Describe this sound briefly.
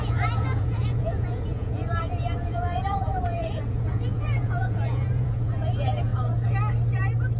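Sydney Metro train running at speed through a tunnel, heard from inside at the front: a steady, loud, low rumble of wheels on rail and the traction motors that holds an even level.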